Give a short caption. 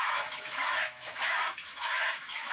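Hand-milking a cow into a plastic bucket.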